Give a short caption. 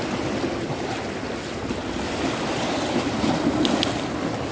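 Sea waves washing against the rocks of a jetty, a steady rushing noise.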